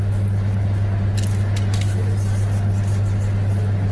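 Sesame seeds sprinkled by hand pattering onto dough and baking paper in a few faint, scattered ticks, a little more often near the end. A steady low hum runs underneath.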